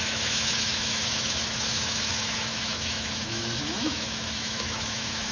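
Sautéing garlic, onion, tomato, shrimp and lechon sizzling steadily in a pan, with a faint steady hum underneath.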